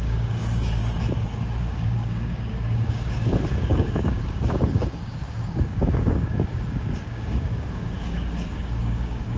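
Underfloor diesel engines of a CrossCountry Voyager train running, a steady low hum. Rougher rumbling surges come and go in the middle.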